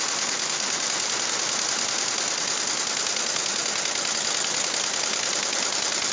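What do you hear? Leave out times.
Multi-head computerised embroidery machine running at speed: its needle bars make a steady, rapid mechanical clatter.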